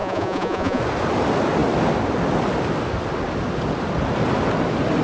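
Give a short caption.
Ocean surf breaking and washing over a rocky shore.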